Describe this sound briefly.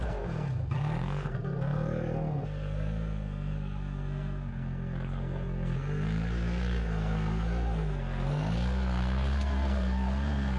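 Polaris RZR XP 1000's parallel-twin engine revving up and down under load as the machine crawls up a steep, rocky hill rut.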